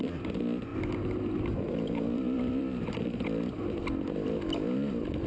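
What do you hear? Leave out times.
Dirt bike engine running under throttle while riding a dirt trail, the revs rising and falling with the throttle.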